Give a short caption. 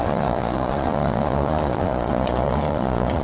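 Steady engine and road noise heard from inside a moving coach bus.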